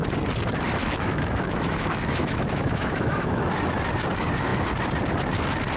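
Steady wind noise buffeting the microphone of a camera moving along a road: a loud, even rush with no breaks.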